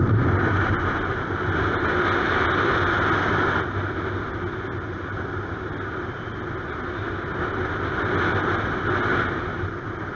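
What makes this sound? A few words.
wind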